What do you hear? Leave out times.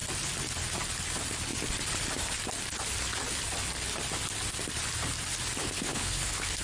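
Steady rain falling, with many individual drops ticking close by over an even hiss.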